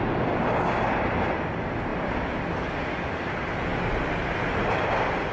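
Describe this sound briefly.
Steady rumble and hiss of an underground subway platform, swelling a few times.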